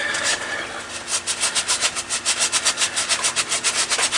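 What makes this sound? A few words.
rubbing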